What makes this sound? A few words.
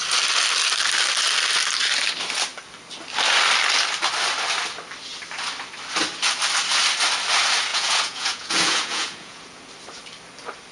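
packing material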